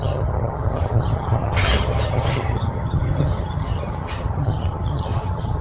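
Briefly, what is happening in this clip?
Small birds chirping in many short calls, over an uneven low rumble of wind on the microphone.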